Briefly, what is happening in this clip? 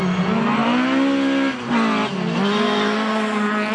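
Race car engines running hard around a circuit, their pitch rising and falling as the cars accelerate, shift and pass by, with more than one engine heard at once.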